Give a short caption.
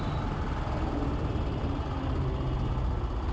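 Royal Enfield Himalayan's single-cylinder engine running while riding through city traffic, under heavy low wind rumble on the camera's built-in microphone.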